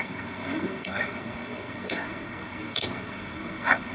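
Computer mouse clicks: four sharp single clicks about a second apart.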